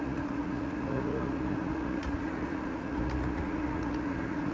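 Steady background hum and hiss with one constant tone, like a fan or electrical hum on the recording microphone. A few faint keyboard clicks come through as a name is typed.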